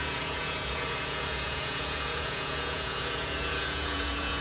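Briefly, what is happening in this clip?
Double-cutter CNC wood lathe running, its motors whining steadily while the cutters turn a wooden blank.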